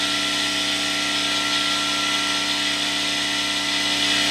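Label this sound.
air compressor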